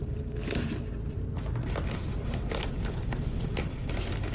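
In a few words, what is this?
wrapping paper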